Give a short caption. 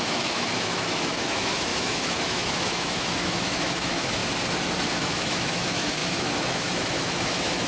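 Corn flakes production line machinery running with a steady, loud rushing noise.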